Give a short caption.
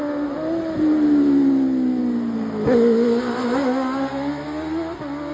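Single-seater hillclimb racing car engine revving hard through tight bends. Its pitch slides down and back up as the throttle is lifted and reapplied.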